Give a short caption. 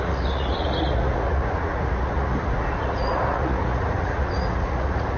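A few faint, short high bird chirps over a steady low rushing noise.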